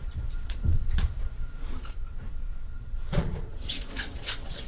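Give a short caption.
Tap water pouring into a gutted fish's belly cavity and splashing, with rapid scratchy strokes as a bundle of bamboo skewers scrubs out the bloodline.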